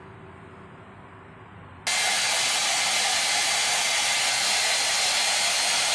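Hand-held hair dryer blowing, a loud steady rush of air with a faint high whine, cutting in abruptly about one and a half seconds in.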